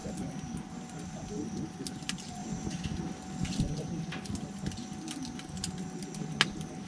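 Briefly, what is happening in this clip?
Wood fire crackling with scattered small pops, a few of them sharper, while frogs call.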